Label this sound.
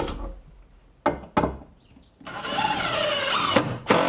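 cordless drill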